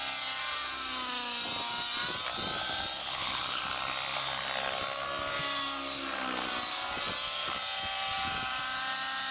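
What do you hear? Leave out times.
Rave 90 nitro RC helicopter's glow engine and rotors running hard through aerobatic flight, the pitch rising and falling again and again as it swoops, flips and passes by.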